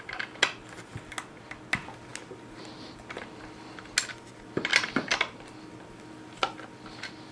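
Irregular sharp metallic clicks and clinks of a scrench on the bar nuts of a Stihl 500i chainsaw's side cover as the nuts are loosened.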